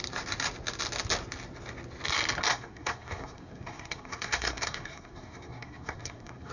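Hook-and-loop tape tearing apart as an ESC is pulled off inside a foam model-airplane fuselage, with scattered scratching and rustling of hands, foam and wires. The loudest tearing comes about two seconds in.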